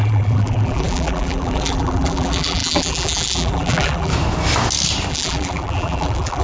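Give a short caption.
Hand ratchet wrench clicking in short irregular runs as bolts are loosened on the engine cover of a Polaris Magnum 425 ATV, with metal tool clinks.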